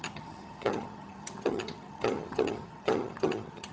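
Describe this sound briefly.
A lathe running briefly.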